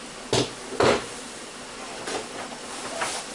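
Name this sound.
knock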